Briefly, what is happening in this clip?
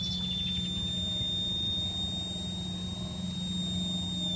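Brunner (Vento) motorhome fridge vent fans squealing at startup.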